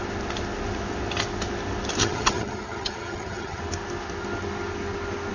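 Cubed luncheon meat frying in a nonstick pan, its fat popping and crackling in irregular sharp ticks, most of them bunched together about one and a half seconds in, over a steady low hum.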